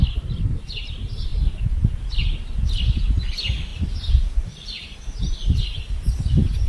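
Wind rumbling on the microphone while a small bird chirps over and over, short falling chirps about every half second.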